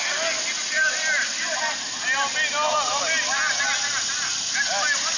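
Distant, indistinct voices of rugby players and spectators calling out across an open field, in short scattered bursts over a steady high hiss.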